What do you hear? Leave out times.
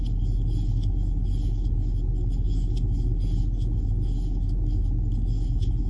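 A steady low hum of background noise, with faint, irregular scratchy ticks from a crochet hook drawing cotton yarn through loops as a foundation chain is worked.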